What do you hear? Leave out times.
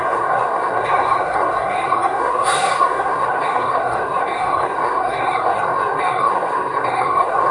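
Soundtraxx Tsunami 2 EMD sound decoder in an HO-scale Athearn Genesis MP15AC model locomotive, playing through small cube speakers: a steady simulated diesel engine drone.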